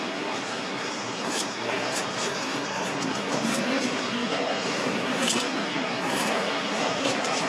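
A macaque biting and chewing a hard green fruit: a few sharp crunches, one about one and a half seconds in and a louder one past the middle, over a steady outdoor hiss.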